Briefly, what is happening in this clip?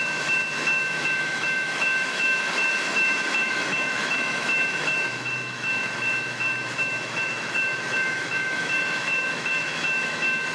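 Freight train's coal hopper cars rolling steadily past a grade crossing, with wheels clacking over the rail joints. Steady high ringing from the crossing bell runs over the rumble.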